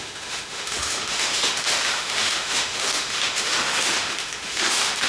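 Plastic zip-top bags rustling and crinkling as they are handled, with many small crackles and a louder rustle near the end.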